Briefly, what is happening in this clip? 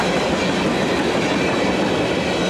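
Freight train Q424 passing close by: a loud, steady rumble of steel wheels on rail as covered hoppers, autoracks and coal cars roll past.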